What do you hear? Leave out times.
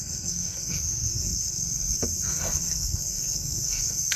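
Steady high-pitched insect chorus buzzing without a break, over a low rumble, with a few faint clicks.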